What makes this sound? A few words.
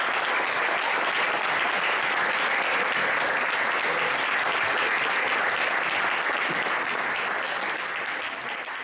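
audience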